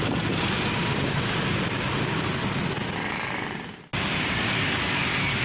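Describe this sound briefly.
Busy street traffic.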